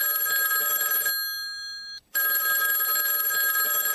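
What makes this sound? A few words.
telephone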